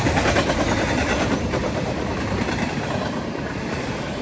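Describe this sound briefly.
Intermodal freight cars, flatcars with trailers and double-stack well cars, rolling steadily past: a continuous rumble of steel wheels on rail with clickety-clack over the rail joints.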